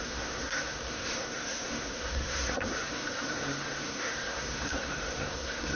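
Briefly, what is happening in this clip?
A man taking a swig of beer from a glass and swallowing.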